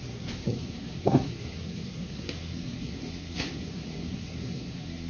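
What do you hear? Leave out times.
A plastic tub of oil handled and set down on a wooden workbench.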